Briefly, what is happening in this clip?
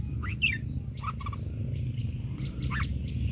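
Red-whiskered bulbuls calling: faint, scattered short chirps and whistled notes over a low steady rumble.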